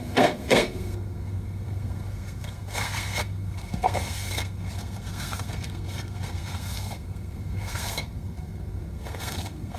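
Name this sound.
paper towel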